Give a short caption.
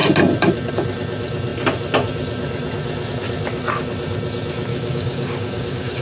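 Butter and garlic sizzling faintly in a steel pan, with scattered taps and scrapes of a wooden spatula.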